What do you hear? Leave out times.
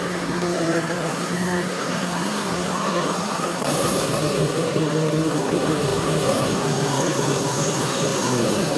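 Diesel engines of a Kubota DC70 rice combine harvester and a small farm tractor running hard in sticky paddy mud, the revs rising and falling again and again as the tractor struggles to pull through.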